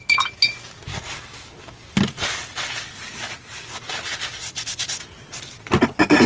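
Art supplies clinking and rattling as they are handled, with a couple of sharp, ringing clinks about half a second in and softer ticking after. A short burst of voice comes near the end.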